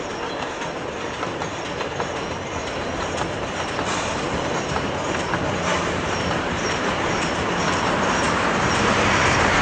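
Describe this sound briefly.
Puffing Billy narrow-gauge steam locomotive approaching.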